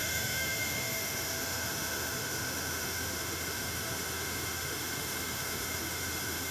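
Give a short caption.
Small electric pump running steadily, circulating water and air bubbles through a tank.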